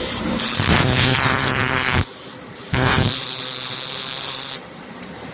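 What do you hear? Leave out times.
WS-275 pulse TIG (argon-arc) welder's high-frequency arc starter sparking from the torch.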